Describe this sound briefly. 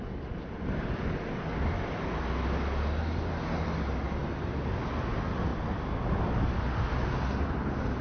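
City street ambience.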